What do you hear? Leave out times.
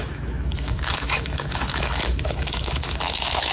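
Plastic trading-card pack wrapper being torn open by hand, crinkling and tearing in long stretches.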